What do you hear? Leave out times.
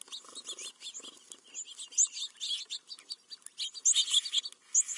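A flock of house finches and white-crowned sparrows feeding on seed on gravel: frequent short, high chirps scattered throughout, over light clicks and scratches from pecking and hopping.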